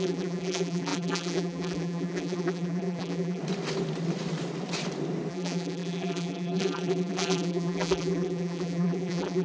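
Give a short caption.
Footsteps of a hiker climbing a woodland trail, heard as scattered crunches and knocks.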